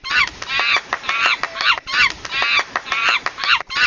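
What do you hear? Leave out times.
Rapid, high-pitched animal calls, like chattering or honking.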